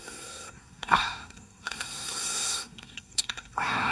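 Short breathy hisses and sniffs, with a few light clicks about three seconds in as whole crabs are picked up and turned on a wire grill over charcoal.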